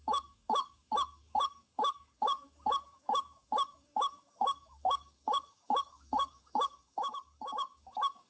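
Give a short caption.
White-breasted waterhen calls.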